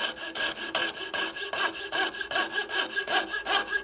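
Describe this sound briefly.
Coping saw cutting a curved line through MDF, with quick, even back-and-forth strokes.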